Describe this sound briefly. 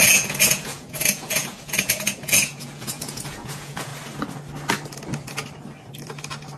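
Cutlery and dishes clinking and tapping at a meal.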